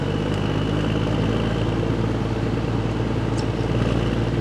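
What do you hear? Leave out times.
Steady mechanical hum of shop machinery, with a few faint clicks of a hand tool on the screws of a 7.3 Power Stroke injector's top plate.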